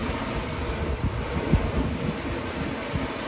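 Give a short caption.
Hot spring water pouring from a spout into a wooden trough and churning around hanging baskets of onsen eggs, a steady rushing and splashing.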